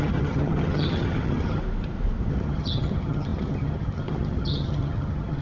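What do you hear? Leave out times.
City street traffic rumbling steadily.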